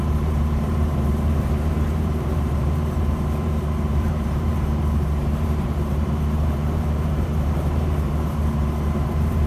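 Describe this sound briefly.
Land Rover Series 3 109's 2.25-litre four-cylinder petrol engine running as the truck drives along, a steady low drone with a faint steady whine above it.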